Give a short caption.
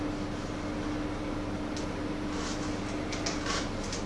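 Kitchen knife tapping irregularly on a wooden cutting board as food is chopped.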